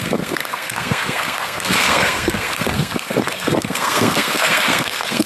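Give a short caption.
Egg-filled sea urchin shells sizzling and crackling on a charcoal grill, many small sharp pops over a steady hiss, with wind buffeting the microphone.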